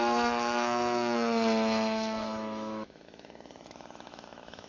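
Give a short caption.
The single-cylinder two-stroke petrol engine and propeller of a model Focke-Wulf Fw 190A (a DLE 30cc engine) running in flight.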